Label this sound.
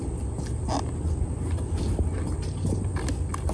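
window visor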